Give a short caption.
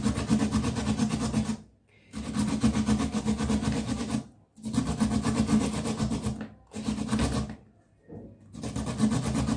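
Carrot being grated on a handheld grater.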